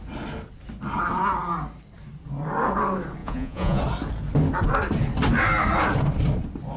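Feral tomcat yowling in repeated drawn-out cries as it is restrained, with a few sharp knocks near the middle. This is the sound of an aggressive, frightened cat that cannot be handled.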